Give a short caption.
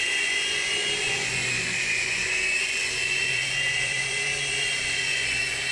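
DFD F103 mini coaxial RC helicopter, its turbines removed, flying: a steady high-pitched whine from its small electric motors and rotors. The pitch shifts a little now and then.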